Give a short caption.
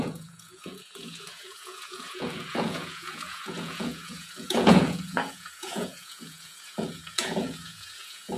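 Metal spoon stirring and scraping cooked greens in a nonstick frying pan, knocking irregularly against the pan, with a sizzle from the hot pan underneath.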